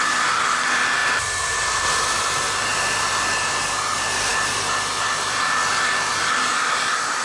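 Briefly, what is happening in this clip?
Hair dryer running steadily: an even rush of blown air with a constant whine from its fan motor.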